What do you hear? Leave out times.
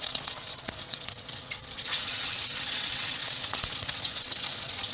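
Meatballs frying in hot oil in a pan.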